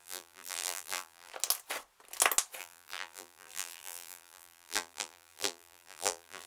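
Hands squishing, pressing and folding a soft clear slime mixed with black and red eyeshadow, giving irregular quick sticky clicks and crackles, loudest in a cluster about a third of the way in.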